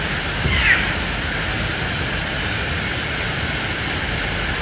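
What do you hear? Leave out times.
A flock of flamingos honking and gabbling.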